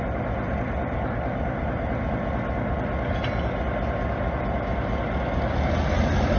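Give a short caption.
NOHAB diesel locomotive's EMD 567 two-stroke V16 engine throttling up as it pulls away with a freight train.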